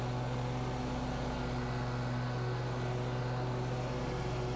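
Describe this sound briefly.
Toro Grandstand 52 stand-on zero-turn mower mowing grass, its engine running at a steady pitch with the blades engaged.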